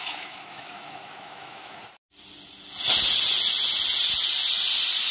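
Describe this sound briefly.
Vegetables sizzling softly in hot oil in an aluminium pressure cooker pan.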